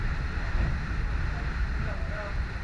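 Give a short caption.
A passenger train running at speed, heard from inside the carriage: a steady rumble of the wheels on the track with a rushing hiss of wind.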